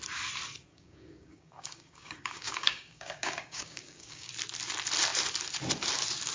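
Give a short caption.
Thin plastic pouch crinkling and paper packaging rustling as a clear phone case is unwrapped by hand. It comes in several bursts with small clicks between them.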